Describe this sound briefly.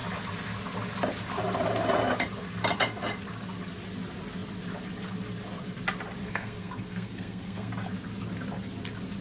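Burgers sizzling on a grill over a steady low hum, with a few sharp knocks and clatters of utensils.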